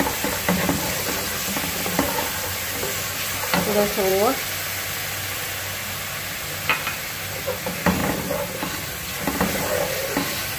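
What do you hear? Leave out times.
Garlic-ginger paste and dry spice powders sizzling in hot oil in a non-stick pot while a plastic spoon stirs and scrapes them, with a few taps of the spoon against the pan. The masala is being fried with a splash of water so the spices don't burn.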